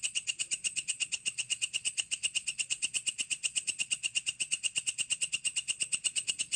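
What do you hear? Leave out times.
Walang kecek (belalang kerik) insect calling.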